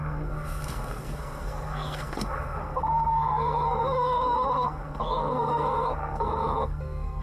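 Easter Egger hen calling on the nest before laying: one drawn-out call of about two seconds starting about three seconds in, followed by two shorter calls. A brief click comes just before the first call.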